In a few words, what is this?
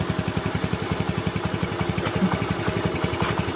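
toy vehicle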